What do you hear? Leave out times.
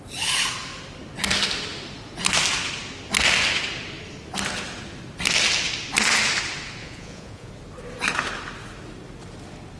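Sharp open-hand slaps on bare skin during Sanchin shime, the instructor striking the karateka's back, shoulders and arms to test his tensed stance.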